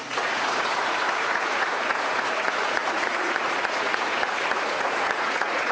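Audience applauding. The applause starts sharply a moment after the singing stops and stays dense and steady.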